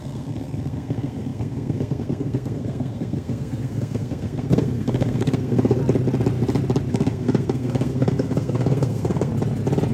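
Drag-race motorcycle engine running at the start line, a rough, pulsing drone that grows louder and rougher about halfway through as it is revved.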